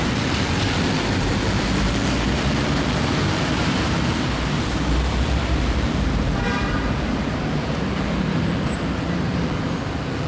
Urban soundscape in the morning of the pontevedra neighborhood in the city of Bogota, where you can hear the sound of the wind and traffic, where you can hear the sounds of cars and motorcycles.
You can also hear the sound of street vendors and some voices of passersby.
Colombia, 25 October 2021, ~11:00